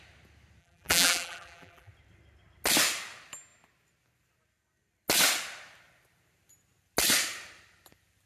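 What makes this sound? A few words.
pistol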